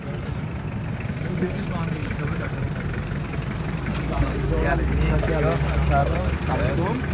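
Small Suzuki van's engine idling with a steady low rumble, growing louder about halfway through.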